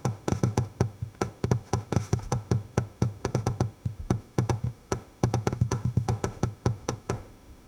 Soundscapes > Indoors
Fingers Hitting the Wood Table Top #003
The sound of fingers hitting the wood table top Recorded with Tascam Portacapture X6
fingers, hard, hitting, surface, table, wood